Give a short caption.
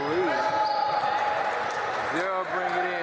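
Basketball game sound in a large gym: a ball dribbled on the hardwood floor over a steady mix of players' and spectators' voices, echoing in the hall.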